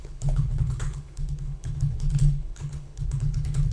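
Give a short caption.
Typing on a computer keyboard: runs of keystrokes in irregular bursts with short pauses between them.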